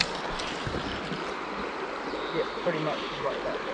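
Steady rush of a small creek flowing, with a sharp click about a quarter second in.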